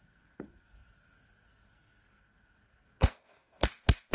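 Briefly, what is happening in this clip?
Suppressed Smith & Wesson Victory .22 LR pistol with a SilencerCo suppressor firing Lapua Pistol King ammunition, quiet: a single shot.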